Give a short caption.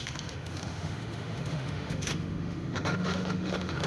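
Several cats crunching dry kibble, with scattered clusters of short crunchy clicks from chewing and pellets knocking in plastic dishes, over a steady low hum.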